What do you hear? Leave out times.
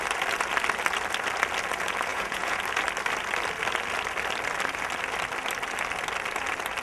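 Large crowd applauding, many hands clapping in a dense, steady wash of claps.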